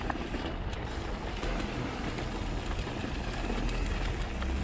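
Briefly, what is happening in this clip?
Mountain bike rolling fast down a gravel trail: steady tyre noise on loose stones and wind on the microphone, with scattered light clicks and rattles from the bike.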